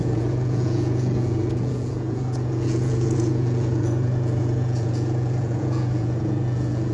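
Steady low mechanical hum, unchanging in pitch, with a few faint light ticks about two and a half seconds in.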